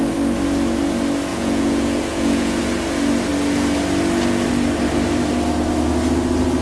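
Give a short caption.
Twin outboard motors running steadily under way, a loud drone over the rushing of the churned-up wake.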